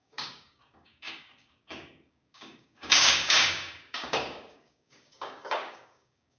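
Handling sounds from assembling a wooden door frame: a series of short scrapes and knocks about once a second. The loudest and longest burst comes about three seconds in, as a cordless drill-driver is worked at the frame's corner joint.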